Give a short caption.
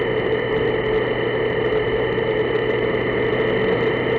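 Honda Gold Wing motorcycle's horizontally opposed engine running at a steady cruising speed, mixed with wind and road noise, heard from a bike-mounted camera.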